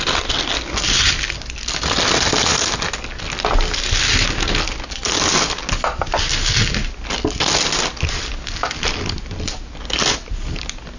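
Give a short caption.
Plastic packaging crinkling and rustling as a clear plastic bag and a padded bubble mailer are handled and opened. The rustles come in irregular spells.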